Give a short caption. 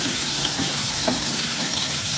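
Pieces of brain frying in a tomato-onion masala in a pan, with a steady sizzle, while a spatula chops and stirs them, tapping the pan at irregular moments.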